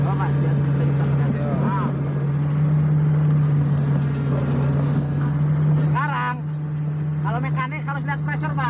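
Komatsu PC400-8 excavator's six-cylinder diesel engine running steadily at high engine speed, heard from inside the cab, a constant low hum.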